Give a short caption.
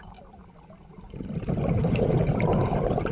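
Scuba diver breathing through a regulator underwater.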